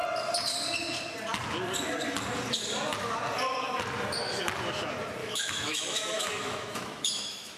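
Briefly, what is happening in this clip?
A basketball being dribbled on a gym floor during play, with voices in the background, echoing in a large hall.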